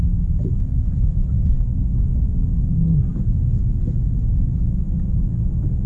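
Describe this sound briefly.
Boat motor running steadily, a low rumble with a faint hum in it.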